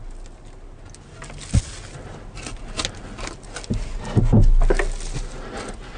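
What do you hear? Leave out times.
Shovel digging into an earthen floor: irregular scrapes of the blade through soil.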